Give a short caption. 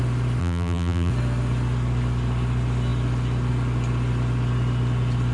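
A boat engine runs steadily underneath.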